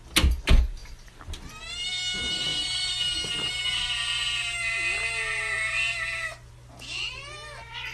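A cat gives one long drawn-out yowl lasting about five seconds, followed near the end by a few short meows that rise and fall in pitch. A couple of thumps come just before the yowl.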